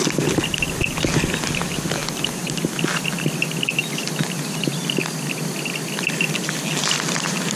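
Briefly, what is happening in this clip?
Handling noise of a fishing rod and reel close to the camera: scattered light clicks, taps and rubs, a few sharper ticks, over a steady low hum.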